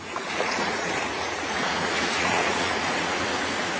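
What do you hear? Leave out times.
Wind rushing over the microphone of a camera mounted on a moving motorcycle, a steady noise mixed with road noise.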